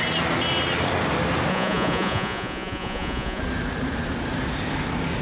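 Steady road and traffic noise of a car driving through city streets, a low rumble under an even hiss, a little louder for the first couple of seconds.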